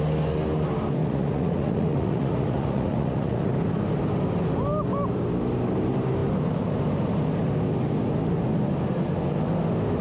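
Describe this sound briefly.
Racing mini bike's small engine running hard under load, its pitch rising and falling again and again as the rider accelerates and backs off through the corners.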